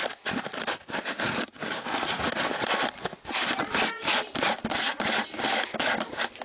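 Camera handling noise: fingers rubbing and scraping over the camera body and microphone in irregular, scratchy strokes.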